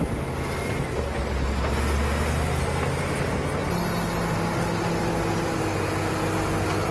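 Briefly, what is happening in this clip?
Caterpillar D7G bulldozer's six-cylinder diesel engine running hard as the dozer pushes earth and rock with its blade.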